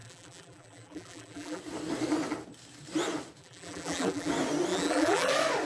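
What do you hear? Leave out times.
Venom Mini Giant RC monster truck's brushless electric motor and drivetrain whining as it is throttled in bursts, the pitch rising and falling. Two short surges.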